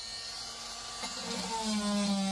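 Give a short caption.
Harbor Freight 2-amp variable-speed oscillating multi-tool with a flexible scraper blade buzzing as it scrapes old rubber sound deadening off a car's floor pan. Its pitch sags and recovers as the blade bears down, in spells, with scattered scraping clicks.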